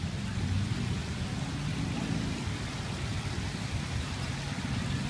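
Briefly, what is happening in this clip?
Chicken pieces deep-frying in the oil of a stainless-steel electric deep fryer: a steady sizzle, with a low rumble underneath.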